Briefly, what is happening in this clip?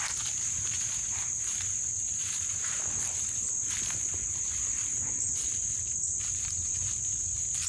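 An opossum shuffling through dry leaf litter: faint, irregular rustles and a few light twig ticks, over a steady high-pitched insect drone.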